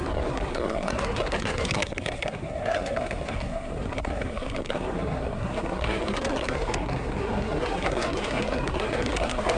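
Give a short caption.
Loud wind buffeting on a bike-mounted camera's microphone during a fast mountain-bike descent, with knocks and rattles as the bike jolts over rough ground.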